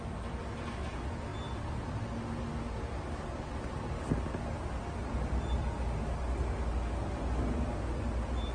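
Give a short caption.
Roped hydraulic elevator car travelling upward: a steady low rumble.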